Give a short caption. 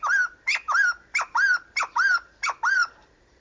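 Male white-crested laughingthrush calling.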